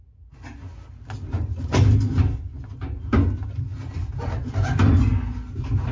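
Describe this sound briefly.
Sheet-metal rear package tray being worked into place by hand around a roll bar: irregular knocks, clunks and scraping of metal against metal and trim.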